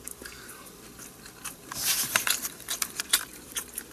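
A person chewing a mouthful of cold, unheated diced bacon, heard close up as soft mouth clicks that start about one and a half seconds in.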